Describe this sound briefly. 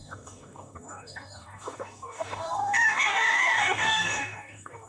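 Roosters crowing with some clucking among them.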